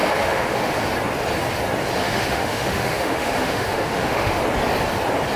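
Passenger express train running through the station, a steady noise of coaches and wheels with rapid clacking over the rail joints.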